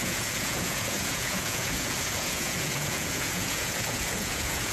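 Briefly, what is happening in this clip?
Hailstorm: hail and heavy rain pelting down in a steady, loud rush.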